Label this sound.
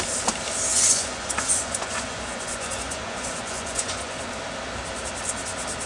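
eraser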